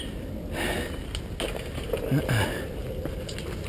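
Mountain bike rolling over a rocky dirt trail: a steady low rumble with scattered small clicks and rattles.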